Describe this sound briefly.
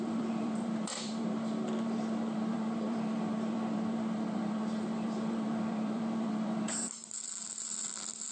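A steady hum runs throughout.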